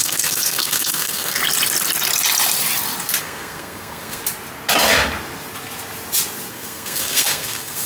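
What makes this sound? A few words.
water pouring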